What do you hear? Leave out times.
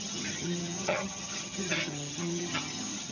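Chopped onion sizzling in oil on a large hot tawa griddle. A slotted metal spatula scrapes and taps against the griddle as it stirs the onion.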